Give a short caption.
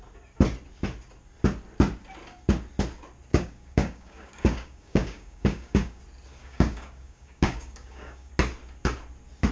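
Repeated strikes landing on a hanging heavy punching bag.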